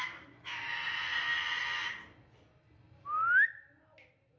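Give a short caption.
African grey parrot calling: two long, steady, even-pitched calls.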